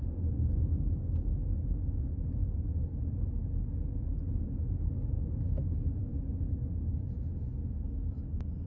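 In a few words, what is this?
car interior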